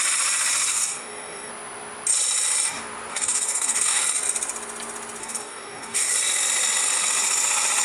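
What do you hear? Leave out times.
A turning tool cuts into a spinning sumac blank on a wood lathe during rough turning of a sphere, making a steady scraping cut.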